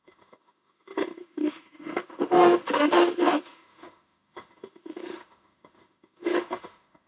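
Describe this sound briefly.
Hollowing tool cutting inside a spinning holm oak hollow form on a wood lathe: scraping and tearing in separate bursts, with quiet pauses between cuts.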